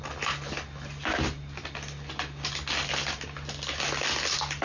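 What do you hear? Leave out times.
Cardboard box of macadamia chocolates being opened and its inner tray and paper sheet handled: irregular crinkling and rustling.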